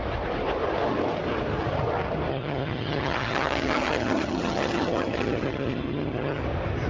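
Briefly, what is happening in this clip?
Jet engine noise from two Blue Angels F/A-18 Hornets flying past in formation.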